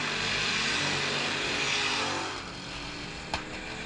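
A pack of dirt-track stock cars racing past at full throttle, their engines loud and overlapping, easing off a little after about two and a half seconds as the pack moves away. A single sharp click about three and a half seconds in.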